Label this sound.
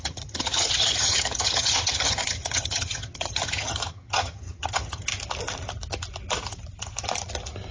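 card pack wrapper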